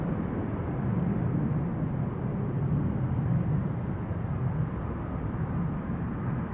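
Steady, dull rumble of a Boeing 747-200 VC-25A's four turbofan engines as it touches down and rolls out on the runway, swelling slightly about three seconds in.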